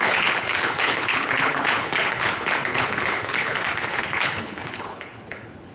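Mourners applauding, many hands clapping at once; it starts suddenly and dies away near the end.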